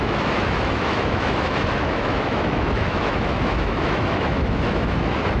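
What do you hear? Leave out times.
Strombolian eruption of Yasur volcano: a steady, dense rushing noise of gas and lava fragments being blasted from the vent.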